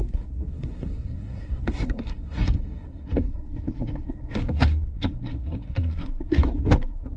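Fishing boat at sea: a steady low rumble with scattered short knocks and clicks, the loudest about five and seven seconds in.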